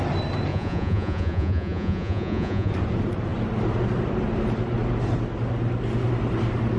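Buenos Aires Premetro light-rail tram running, heard from inside the car: a steady low hum over rolling noise.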